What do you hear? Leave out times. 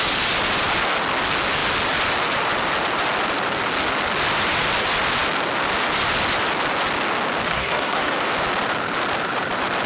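Loud, steady rush of freefall wind over a camera's microphone.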